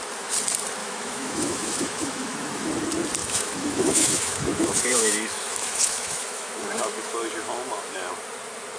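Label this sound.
honey bees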